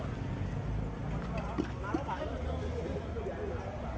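Busy street ambience: background voices of people talking over a low traffic rumble, with two sharp knocks about two seconds in.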